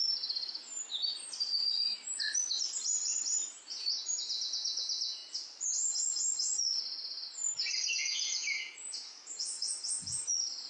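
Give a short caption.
Songbirds singing: fast, repeated high trills and chirps.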